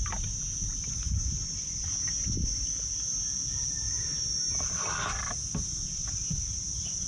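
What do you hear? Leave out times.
Steady high-pitched drone of insects, unbroken throughout.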